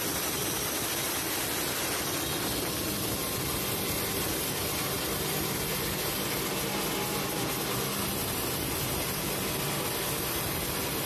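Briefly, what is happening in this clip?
Band sawmill running steadily, its blade ripping lengthwise through a log of cempedak heartwood as the log carriage moves past.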